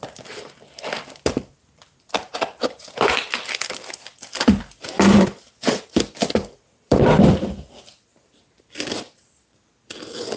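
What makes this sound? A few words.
paper packaging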